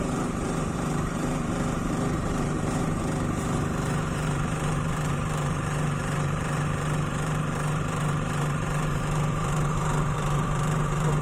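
Maksindo MKS-AYK05 electric vibratory flour sieve running steadily with a constant motor hum while sifting wheat flour through a 120-mesh screen.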